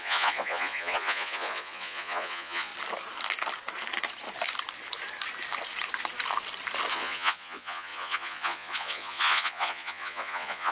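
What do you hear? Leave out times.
Camel chewing a spiny prickly pear cactus pad close to the microphone: irregular wet crunching and smacking with sharp crackles as the pad is bitten and ground between its jaws.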